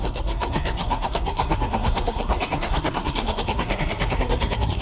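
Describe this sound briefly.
Narrow-gauge train running on the Zittau line, heard from on board.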